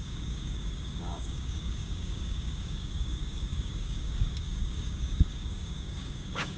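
Steady high trilling of insects over a low rumble, with a light knock about four seconds in and a single sharp thump a second later.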